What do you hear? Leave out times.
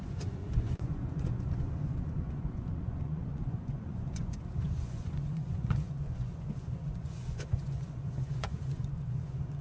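Inside a moving car: steady low engine and road rumble, with scattered light clicks and rattles.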